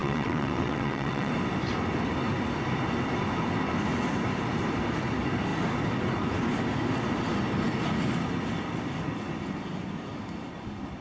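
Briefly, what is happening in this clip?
Container freight train rolling past on the rails: a steady, loud rumble and clatter of wagon wheels.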